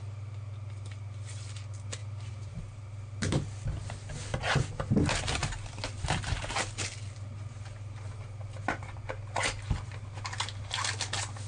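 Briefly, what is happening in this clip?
Clear plastic wrapper crinkling and tearing as it is handled and pulled apart.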